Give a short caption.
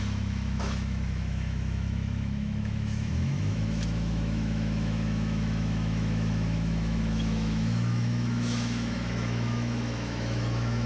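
Kubota compact tractor's diesel engine running steadily.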